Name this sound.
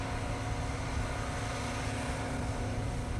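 forage harvester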